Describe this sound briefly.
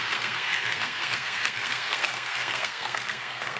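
00 gauge model train rolling past on its track: a dense, steady rattle of small wheels over the rails, with a faint low hum underneath.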